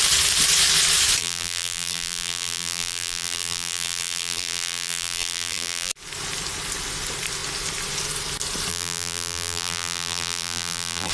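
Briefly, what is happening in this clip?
Sliced onions sizzling as they fry in oil in a non-stick wok, stirred with a wooden spatula, with scattered clicks of the spatula against the pan.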